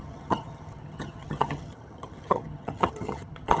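Old clay bricks knocking against one another as they are stacked into a pile by hand: about six hard, sharp clacks at uneven intervals, the loudest near the end.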